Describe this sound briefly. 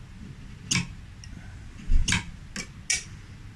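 Steel marking-out tools (a small square and marking blade) clicking and tapping against a wooden glazing bar as a tenon is marked out.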